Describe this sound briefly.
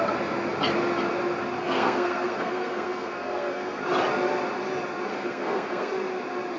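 A motor vehicle's engine hums steadily.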